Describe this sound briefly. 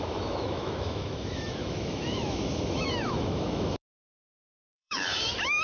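Dolphins whistling underwater. First comes a steady rush of water noise with a few faint falling whistles.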